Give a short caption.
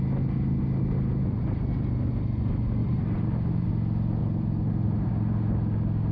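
Yamaha V Star 650's air-cooled V-twin running steadily under way.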